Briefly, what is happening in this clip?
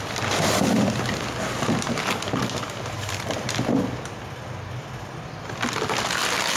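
Inflated air-column plastic packaging crinkling and rustling as it is handled and slid out of a cardboard box, with scattered sharp clicks and knocks.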